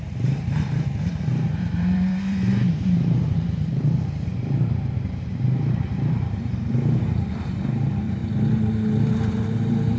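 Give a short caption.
600 micro sprint car's motorcycle engine running as the car laps.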